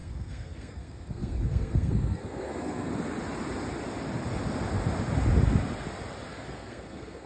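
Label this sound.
ocean surf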